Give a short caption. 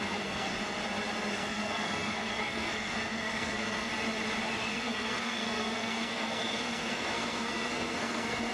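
Container freight train hauled by an electric locomotive passing close by.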